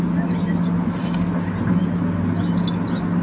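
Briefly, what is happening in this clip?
Small birds chirping, a string of short, quickly falling notes repeated throughout, over a steady low hum.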